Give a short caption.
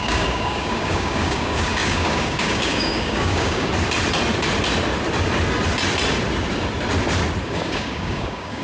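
New York City subway train of R143 cars running past, its wheels clacking irregularly over rail joints over a heavy rumble with a thin steady high tone.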